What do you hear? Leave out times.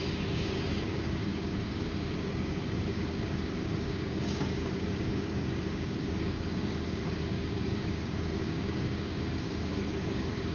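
A CNC router runs a job on a wooden board, with its dust collectors giving a steady drone.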